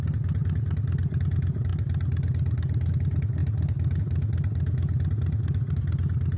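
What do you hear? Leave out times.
Harley-Davidson air-cooled V-twin motorcycle engine idling steadily through a black AccessoriesHD LSD Razor exhaust with its baffles fitted.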